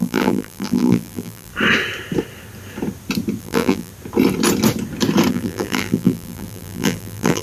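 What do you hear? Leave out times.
A small screwdriver working a screw loose from the underside of a 1/32 die-cast model tractor, with scattered light clicks and taps as the tool and model are handled on a table.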